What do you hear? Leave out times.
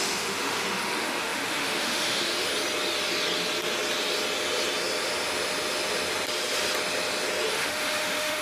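Shark Navigator upright vacuum cleaner running steadily on carpet.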